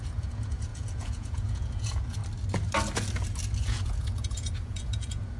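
Hands handling parts: small clicks and rattles with a key ring jangling, and one sharper click about two and a half seconds in, over a steady low hum.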